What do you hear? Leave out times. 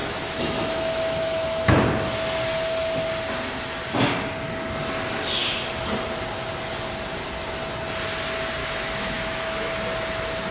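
Steady workshop background noise with a constant tone and occasional knocks.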